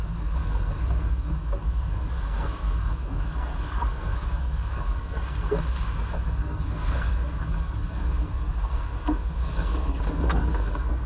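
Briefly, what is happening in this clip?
Steady wind buffeting the microphone on a sailboat underway, over water rushing and splashing along the hull.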